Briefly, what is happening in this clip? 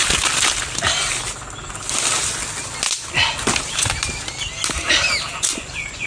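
Dry bamboo leaves rustling and crackling as they are walked on and handled, with several sharp snaps from dry sticks being gathered for kindling.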